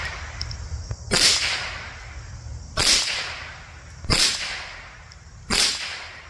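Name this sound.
rifle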